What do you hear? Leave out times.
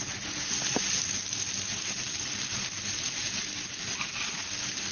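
Chopped onion sizzling in a frying pan.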